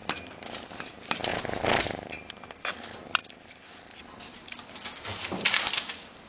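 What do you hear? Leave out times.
Irregular rustling and crackling of newspaper lining a cage floor as a kitten shifts about on it while being petted, with a few louder scuffs scattered through.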